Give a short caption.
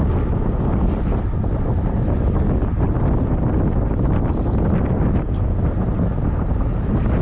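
Wind buffeting the microphone of a bike-mounted camera at racing speed, a steady loud rumble.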